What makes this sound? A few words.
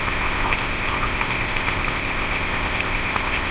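buzzard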